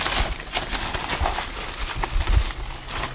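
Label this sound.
plastic bag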